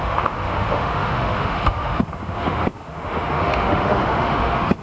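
Aerial fireworks going off, heard as a few sharp bangs about two, three and five seconds in, over a steady rushing background noise.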